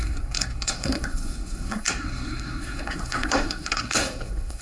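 Light metallic clicks and taps of small parts and a pick inside a Bosch VE diesel injection pump housing as springs are worked onto the governor's fulcrum lever. The clicks are scattered, the sharpest a little after four seconds in, followed by a brief faint ring.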